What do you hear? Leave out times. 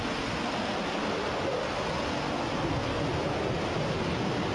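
Military jet flying low past: loud, steady jet engine noise.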